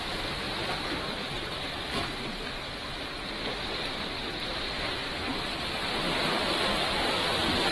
Below the house, Sound of the waves, Small fishing village
15 October 2014, 13:03